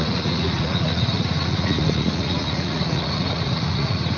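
The 150 hp J.I. Case steam traction engine running close by: a steady low mechanical hum with a fast, even beat, over a constant high hiss.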